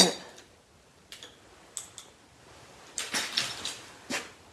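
A handful of light, separate clicks and taps from handling and footsteps among framed pictures on a debris-strewn floor, with a small cluster of them about three and a half seconds in.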